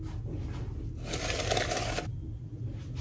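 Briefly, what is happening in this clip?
Baking parchment lining a cake tin rustling and crinkling in several short spells as hands press rolls of dough into the tin.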